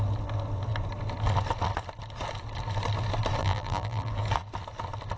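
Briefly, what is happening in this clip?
Mountain bike rolling fast down a rough dirt road: a steady low rumble of wind on the bike-mounted camera's microphone and tyres on the dirt, with the bike rattling and clicking over the bumps.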